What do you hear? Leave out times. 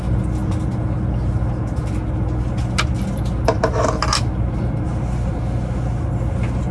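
Cabin noise inside an E353 series limited express electric train: a steady low rumble and hum, with scattered light clicks and one short clatter late on.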